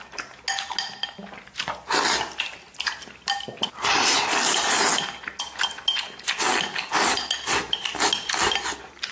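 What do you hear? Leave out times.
Wooden chopsticks clicking and scraping against a ceramic bowl as rice mixed with tofu and egg is shovelled into the mouth, with chewing between the bursts of clicks.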